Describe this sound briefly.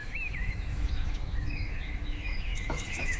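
Many birds chirping and twittering at once in a dense, continuous chorus over a steady low rumble.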